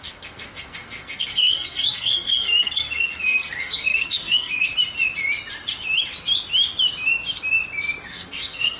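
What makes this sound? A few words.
barbet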